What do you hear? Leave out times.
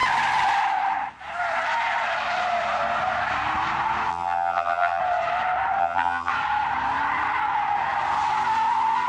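Car tyres screeching loudly through long drifts, the pitch of the screech wavering up and down, with the engine revving underneath.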